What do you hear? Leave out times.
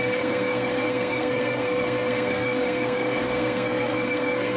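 Electric stand mixer running steadily with a constant hum and whine as its whisk beats egg whites into meringue in a stainless steel bowl.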